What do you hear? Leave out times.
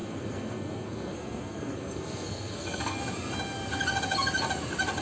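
Tram running along street track with a steady rumble.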